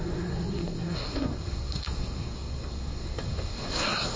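Bow-mount electric trolling motor humming, cutting off about a second in. Then a single sharp click, and a brief swish near the end.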